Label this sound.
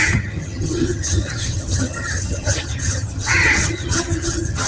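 bird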